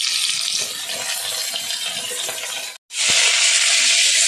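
Slices of potol (pointed gourd) sizzling in hot oil in a wok as they are dropped in by hand. The sound cuts out for an instant about three seconds in, and then the sizzling comes back much louder.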